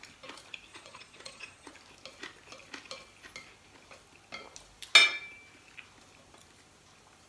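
Eating at a table: small scattered clicks of chopsticks and chewing, then one sharp clink of chopsticks against a ceramic plate almost five seconds in, with a short ring.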